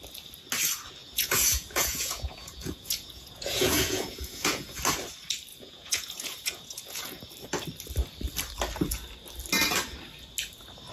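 Eating rice and chicken curry by hand from a steel plate: fingers mixing and scooping rice against the metal, with mouth and chewing sounds. Irregular short clicks and smacks with a few longer rustles.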